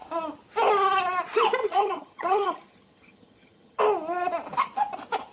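Baby laughing out loud in three bouts, the last two long, with a pause of about a second around the middle.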